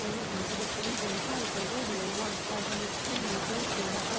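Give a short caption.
Steady rain noise, with a faint voice speaking underneath it.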